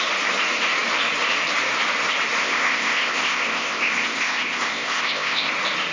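Audience applauding: dense, even clapping of many hands.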